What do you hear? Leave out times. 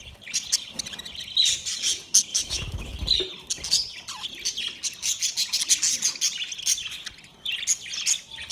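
A flock of budgerigars chattering, with many short high chirps and squawks overlapping without a break. A few brief low rumbles sound beneath them.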